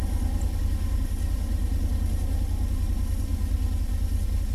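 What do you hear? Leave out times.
Honda NC750X's parallel-twin engine, a steady low rumble at low revs that grows louder.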